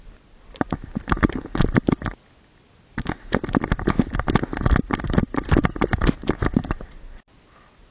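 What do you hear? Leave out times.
Rubbing, scuffing and knocking noise from a GoPro Fetch camera harnessed to a walking Weimaraner's back: the dog's body, fur and straps working against the camera housing.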